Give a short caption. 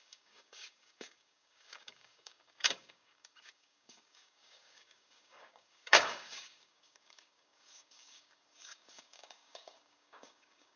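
Scattered light clicks and knocks of handling.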